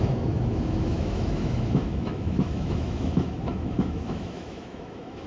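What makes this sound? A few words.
diesel locomotive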